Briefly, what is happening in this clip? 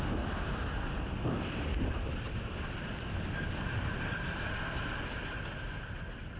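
Low, rumbling roar of concrete silos and a steel conveyor collapsing after explosive demolition, slowly fading.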